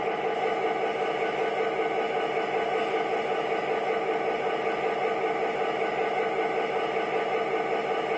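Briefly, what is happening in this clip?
MTH Proto-Sound 2.0 sound system in an O-gauge Norfolk Southern GP35 model locomotive, playing a diesel engine idling steadily through the model's speaker.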